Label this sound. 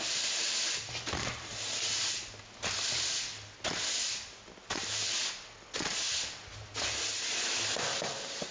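broom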